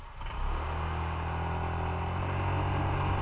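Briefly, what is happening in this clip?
Motorcycle engine running low and steady.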